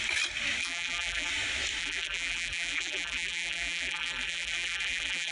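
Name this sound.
hiss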